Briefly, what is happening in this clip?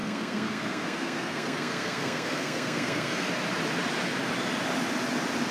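Montreal MR-63 rubber-tyred metro train pulling out along the platform: a steady, loud rush of running noise.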